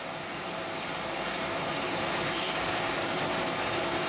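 A steady rushing noise with a faint hum, engine-like, growing gradually louder.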